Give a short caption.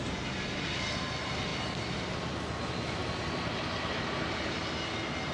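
Steady mechanical running noise with a faint high whine over it and no breaks.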